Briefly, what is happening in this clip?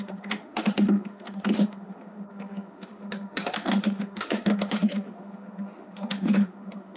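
Computer keyboard typing.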